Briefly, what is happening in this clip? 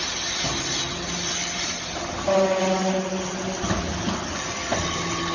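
Scrap metal turnings rattling and scraping as a slat chip conveyor carries them into a briquetting press, over the steady hum of the machine's motor and pump.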